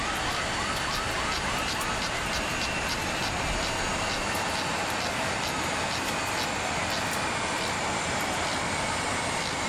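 Ramp noise beside a parked Airbus A380: a steady jet whine that slowly sinks in pitch over a broad rush of noise, with a repeated chirping, quick at first and then slower, and a faint regular ticking.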